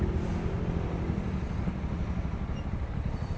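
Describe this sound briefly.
Motorcycle engine running in slow city traffic, with a low steady drone whose pitch rises and falls a little as the bike moves and stops.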